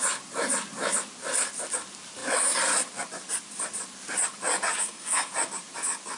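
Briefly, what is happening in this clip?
1.5 mm italic nib of a Sheaffer calligraphy fountain pen scratching across paper.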